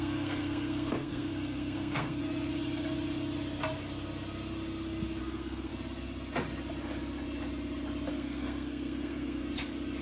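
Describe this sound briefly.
Shop air compressor running with a loud, steady drone.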